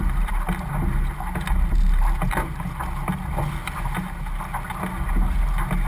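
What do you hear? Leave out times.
Water rushing and splashing along the hull of a six-person outrigger canoe under way, with paddle blades dipping and pulling in irregular splashes. There is a steady low rumble from water and wind on the close-mounted camera's microphone.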